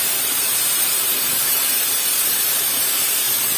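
Makita GA5030 angle grinder running, its cutting disc slicing through the copper end-windings of an electric-motor stator with a steady, even grinding hiss.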